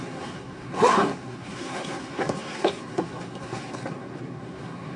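Fabric backpack being handled: a loud swish of fabric about a second in, then lighter rustles and a few small clicks.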